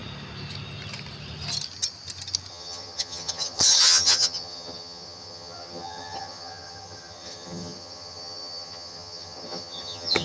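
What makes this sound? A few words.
plastic tape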